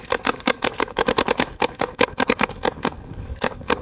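Paintball markers firing in rapid strings of sharp pops, several shots a second, with a short pause about three seconds in before two more shots near the end.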